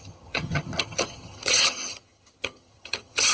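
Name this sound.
clicks and scuffs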